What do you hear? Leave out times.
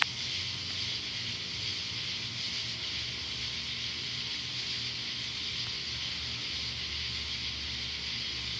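Steady, high-pitched hiss of a night insect chorus.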